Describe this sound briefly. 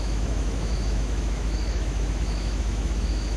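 Outdoor ambience: a steady low rumble.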